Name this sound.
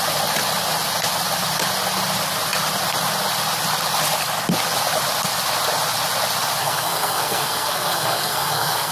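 digging tool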